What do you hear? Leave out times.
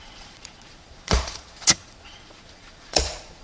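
Axe chopping into the base of a dead, hollow balsam fir trunk.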